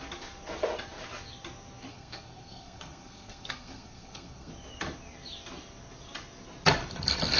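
Wooden gears, arms and levers of a Clayton Boyer Celestial Mechanical Calendar giving faint scattered clicks and ticks as the mechanism is worked, with a sharper click about four and a half seconds in. Near the end a louder, rustling mechanical sound starts.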